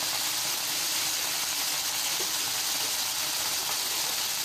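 Kefta (minced-meat patties) sizzling steadily in their own rendered fat in an electric frying pan used without added oil: an even hiss.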